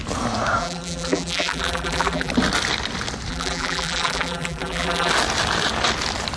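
Plastic zip-top bags of small toys crinkling and rustling as they are handled, with a few sharp clicks along the way.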